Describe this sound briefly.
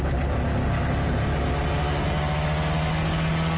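Four-rotor Mazda 26B rotary engine of a Holden FJ, heard from inside the cabin while driving on track. It runs loud at a fairly steady pitch.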